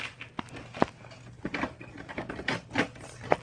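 Handling noise: irregular light clicks and taps as toys and the hand-held camera are moved about.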